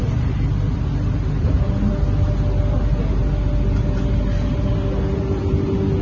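Cabin sound of a Kawasaki-Sifang C751B metro train pulling away from a station: a steady low running rumble, with a steady motor whine coming in about one and a half seconds in.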